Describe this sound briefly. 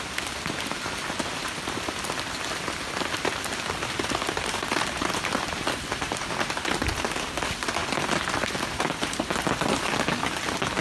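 Rain falling on rainforest foliage.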